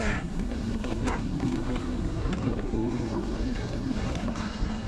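Mountain bike riding fast down a dirt singletrack: a steady low rumble of wind buffeting the camera microphone and tyres rolling over dirt, with a few brief rattles and scrapes, one near the start and one a little over a second in.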